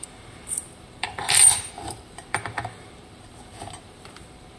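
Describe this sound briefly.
Small metal lock parts handled while a Ruko 500 pin-tumbler cylinder is taken apart: the brass plug, key and steel housing click and tap now and then.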